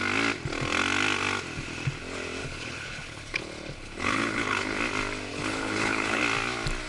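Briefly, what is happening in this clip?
Honda TRX450ER quad's single-cylinder four-stroke engine being raced hard on a rough dirt trail, revving up and dropping off again and again as the throttle is worked.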